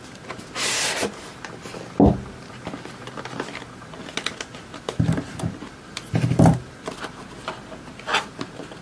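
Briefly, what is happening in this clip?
Cardboard earbud box being handled.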